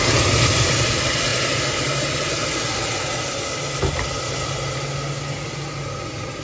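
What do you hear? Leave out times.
Rice and lentils poured into hot oil and tomato masala in an aluminium pressure cooker, setting off a loud sizzle that slowly dies down.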